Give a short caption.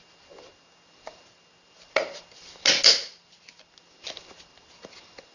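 Plastic gyroscope flywheel of an RC dirt bike handled and fitted together by hand: scattered light clicks and knocks.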